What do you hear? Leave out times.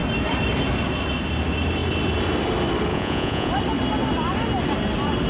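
Steady noise of busy city road traffic, with indistinct voices of passers-by mixed in.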